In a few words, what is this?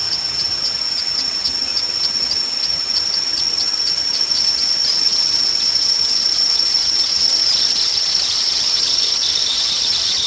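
whine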